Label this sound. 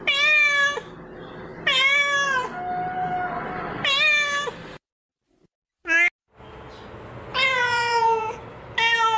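cat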